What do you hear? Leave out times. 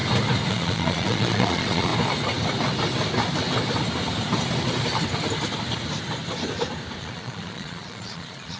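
Passenger train running past close by on the rails: a steady rumble and clatter of wheels and cars.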